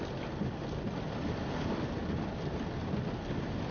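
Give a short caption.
Heavy rain on a car's roof and windshield, heard from inside the moving car.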